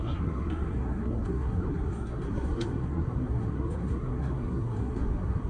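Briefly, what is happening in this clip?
Steady low rumble of an Airbus A380's cabin noise, engines and air flow, holding an even level throughout, with a few faint rustles of menu pages now and then.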